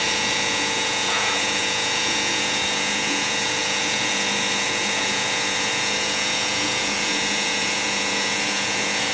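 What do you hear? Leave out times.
Cordless 20 V battery-powered pressure washer gun running continuously, its motor and pump giving a steady, even whine, with the hiss of the water jet spraying into a plastic bucket.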